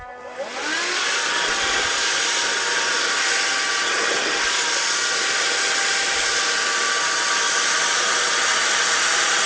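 Silvercrest cordless wet-and-dry handheld vacuum cleaner switched on, its motor whining up to speed within about a second, then running steadily with a rushing hiss as it sucks up a puddle of spilt water.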